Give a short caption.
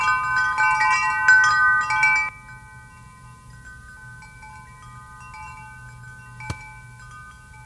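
Chimes ringing.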